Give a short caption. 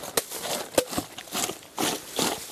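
Bare feet treading ripe Mbidde bananas in a wooden dugout trough: a run of irregular short squashing noises as the fruit is mashed underfoot to soften it and press out its juice for banana beer.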